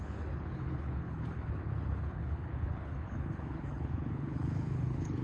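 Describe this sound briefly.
Street traffic: a steady low rumble.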